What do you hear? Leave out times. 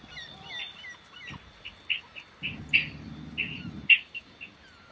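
Birds calling: a fast run of repeated squawking notes.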